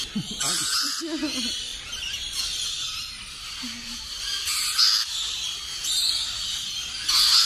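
Rainbow lorikeets screeching and chattering while they feed on a hand, a series of short rasping calls every second or so, the loudest about five seconds in and near the end.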